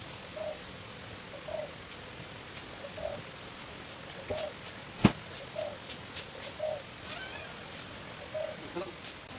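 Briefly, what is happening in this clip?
Steady high-pitched drone of insects, with a bird giving short calls over and over at a regular interval. A few faint clicks.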